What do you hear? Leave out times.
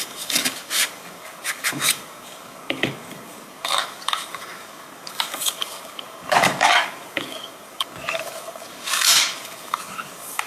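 Handling noise of a Stgw. 57 trigger housing and its pistol grip being turned over and fitted together by hand: scattered small clicks and knocks of metal and plastic parts.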